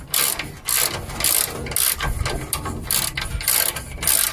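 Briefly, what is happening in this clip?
Ratchet spanner clicking in repeated back-and-forth strokes as it undoes a bolt holding the rear chassis cross member.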